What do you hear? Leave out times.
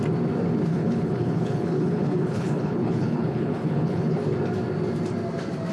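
Zurich city tram heard from inside while riding.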